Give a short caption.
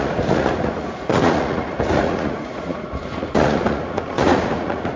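Fireworks and firecrackers going off across the neighbourhood.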